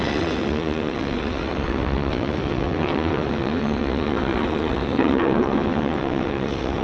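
Caterpillar 336 hydraulic excavator's diesel engine running steadily as it swings its empty bucket back to the dirt pile, with a loaded dump truck's diesel engine pulling away. A brief louder burst comes about five seconds in.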